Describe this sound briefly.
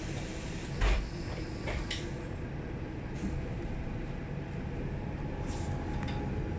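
Inside a 2009 Mercedes-Benz O530 Citaro Facelift city bus: the engine runs with a steady hum, with scattered clicks and knocks from the bus and two stretches of hiss.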